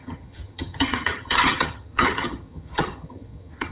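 Light metal clicks and scrapes of an SKS rifle's two-piece bolt being fitted back into the receiver by hand and slid forward, with a handful of separate clicks, the loudest about one and a half seconds in.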